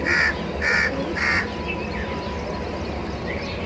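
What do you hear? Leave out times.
Birds chirping outdoors.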